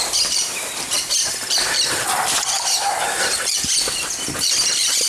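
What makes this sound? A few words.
bird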